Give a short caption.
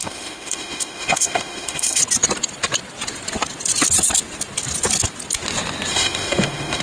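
Scattered small clicks, taps and rattles of plastic console trim being handled and pressed into place around a freshly installed short shifter.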